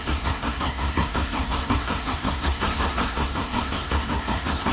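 Honda K24 four-cylinder engine cranking over on the starter with even, rhythmic pulses, about six a second, without catching. A few short hisses of brake cleaner are sprayed into the intake as a starting aid.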